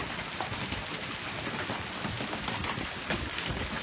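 Hail and rain pelting down in a dense, steady patter, with many sharp individual hits of hailstones standing out.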